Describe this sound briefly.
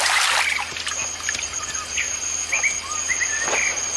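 Forest ambience: a steady high-pitched insect whine under scattered bird chirps and a couple of short, rapid chirping trills.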